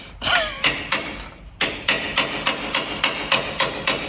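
Evenly spaced sharp metallic clicks, about three to four a second, from a hand tool working on metal.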